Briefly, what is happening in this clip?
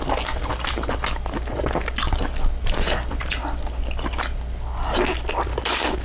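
Close-miked eating sounds of boiled chicken: irregular crisp clicks and wet smacks of biting and chewing.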